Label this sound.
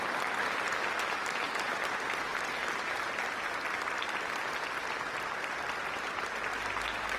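audience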